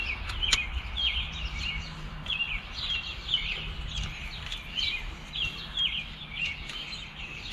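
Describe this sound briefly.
Small birds chirping and singing in a steady chorus, with a few sharp clicks of hand tools on metal.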